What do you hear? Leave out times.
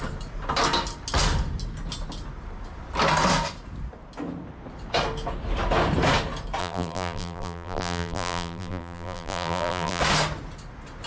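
Manual pallet jack being worked in a freight trailer: repeated clanks and rattles of its steel frame and handle, with several stretches of its wheels rumbling over the trailer floor and metal plate.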